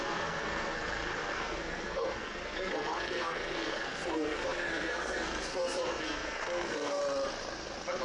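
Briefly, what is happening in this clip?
Mil Mi-17 helicopter flying over.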